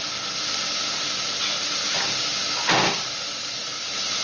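Chicken sizzling steadily as it sautés in a pot on a gas stove. A single sharp knock or clatter comes about three seconds in.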